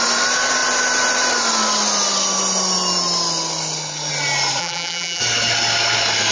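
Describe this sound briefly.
Homemade electric jet drive running on a 10S battery pack, its motor and impeller shaft spinning with a high whine over a rough mechanical whir.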